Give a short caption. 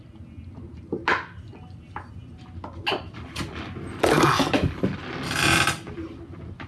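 Gulping and small clicks from chugging a small plastic bottle of drink.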